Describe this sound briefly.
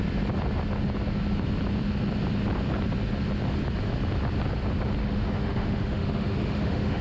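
Kawasaki Z900RS Cafe's inline-four engine running at a steady cruising pitch under heavy wind rush on the microphone.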